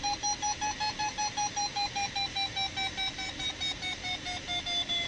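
Glider's audio variometer beeping in lift, a rapid train of about four to five beeps a second whose pitch edges up and then eases down again near the end, signalling the glider is climbing in a thermal. Underneath runs a low rush of air.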